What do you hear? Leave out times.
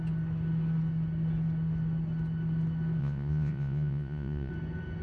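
Jet airliner's turbofan engines heard from inside the cabin, running steadily at taxi power as the aircraft lines up on the runway: a loud drone with a low hum and a faint high whine.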